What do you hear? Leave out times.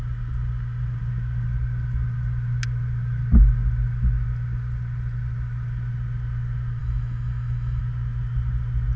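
Underwater sound in a koi pond: a steady low hum over a murky rumble of water.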